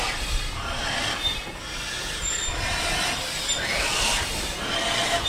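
BR Standard Class 4 2-6-4 tank engine at low speed: a steady low rumble with steam hissing.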